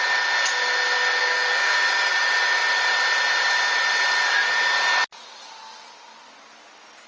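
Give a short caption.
Laser cutter running.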